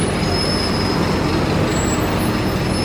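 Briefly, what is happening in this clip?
Scania K230UB city bus heard from inside the cabin: its rear-mounted diesel engine runs steadily with a low hum.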